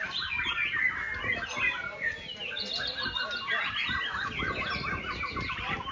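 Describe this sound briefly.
Several caged white-rumped shamas singing at once, a dense overlapping chorus of varied chirps, whistles and rapid trills.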